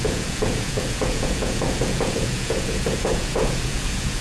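Marker writing on a whiteboard: a quick run of about a dozen short strokes that stops shortly before the end.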